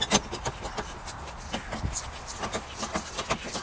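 Floor jack being pumped to lift a car: a run of faint, irregular clicks and rattles.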